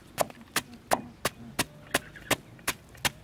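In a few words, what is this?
machete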